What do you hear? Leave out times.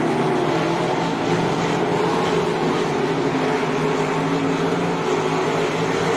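Several 305 winged sprint cars' small-block V8 engines racing together at speed on a dirt oval. They give a loud, continuous blend of engine notes whose pitch rises and falls as the cars lift and accelerate through the turns.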